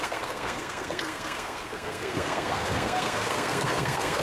Sound effects > Human sounds and actions
MALLORCA BEACH 01
Recorded on a small beach on the south of the Island. Some waves and some sounds of the water hitting against rocks. People can be heard sometimes down the beach. Recorded with a Zoom H6 and compressed slightly
ambience, beach, foley